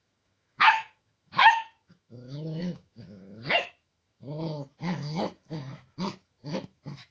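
Old English Sheepdog puppy barking and growling at its own reflection in a mirror. It gives two sharp barks, then low growls and a yelp, then a run of short growly barks about two a second.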